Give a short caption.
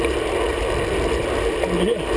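Steady rush of wind over the microphone and road noise from a road bike riding at speed in a group of cyclists, with a constant low rumble.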